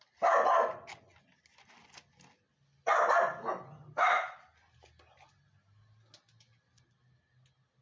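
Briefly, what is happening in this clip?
A dog barking loudly.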